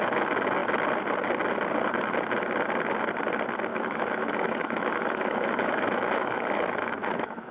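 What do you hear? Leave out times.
Yamaha Fazer YS250 motorcycle's single-cylinder engine running on the move, under a steady rush of wind noise over the microphone.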